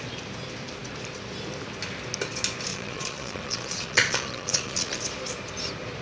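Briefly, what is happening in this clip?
Guinea pig chewing and nibbling: irregular, scattered sharp crunchy clicks.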